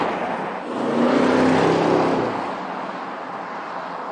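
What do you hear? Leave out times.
A 2019 Porsche Cayenne Turbo driving past. Tyre and road noise swells as it approaches.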